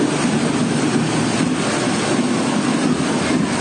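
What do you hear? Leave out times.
Heavy rain pouring down onto a street, a loud, steady rush of noise.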